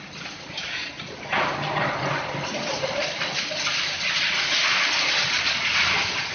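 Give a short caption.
Concrete demolition rubble crumbling and falling as the excavator's crusher breaks up the viaduct.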